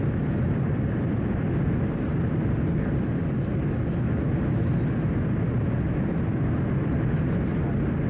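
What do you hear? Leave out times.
Class 395 'Javelin' electric train running fast through a tunnel, heard inside the passenger coach: a loud, steady, deep rumble and rush of wheel and air noise with no breaks.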